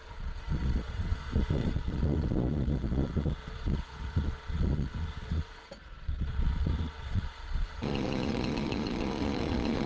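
An engine running steadily under irregular heavy low thumps. About eight seconds in, it gives way abruptly to a chainsaw mounted in a log-bucking frame, running steadily at high speed.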